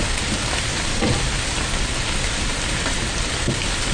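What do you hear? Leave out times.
Light steady rain, with scattered single drops ticking at irregular moments.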